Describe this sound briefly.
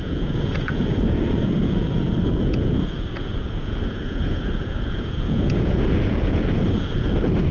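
Airflow of a paraglider in flight buffeting an action camera's microphone.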